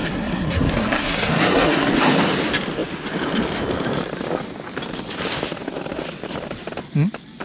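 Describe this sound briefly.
Skis scraping and carving over groomed snow, with wind rushing over the GoPro's microphone.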